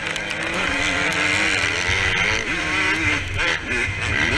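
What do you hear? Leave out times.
Motocross dirt bike engine heard from on the bike, revving hard and shifting, its pitch climbing and dropping repeatedly through the corners and straights.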